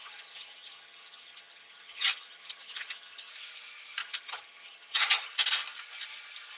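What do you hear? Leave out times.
Omelette frying in a nonstick pan.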